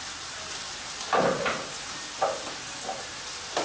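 Knife cuts on a cutting board: four sharp knocks spread over the last three seconds, the first the loudest, over a faint steady sizzle of vegetables frying in a pan.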